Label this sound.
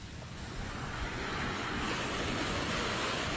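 ocean waves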